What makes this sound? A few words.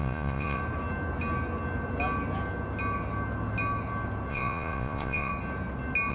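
crossing bell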